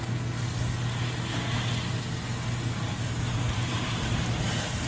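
Garden hose spray nozzle jetting water into the drum of a stainless steel poultry plucker, a steady hiss of spray over a steady low hum.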